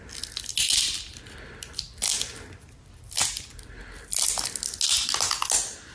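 Silicone dice mold flexed and peeled off cured resin dice, giving crisp crackling crunches as the resin breaks free. There is a sharp crunch about half a second in, two shorter single crunches, then a quick run of crackles near the end.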